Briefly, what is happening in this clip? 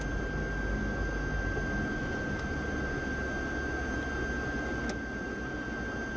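Steady low rumble of a car's engine and running gear heard inside the cabin through a dashcam microphone, with a thin steady high whine over it and a couple of faint ticks.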